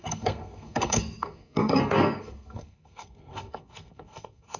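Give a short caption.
Steel tube socket spanner clinking and knocking on the spark plug of a STIHL BG 56 blower as the old plug is undone.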